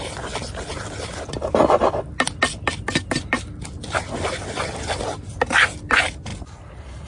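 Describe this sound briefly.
Food preparation at an aluminium mixing bowl.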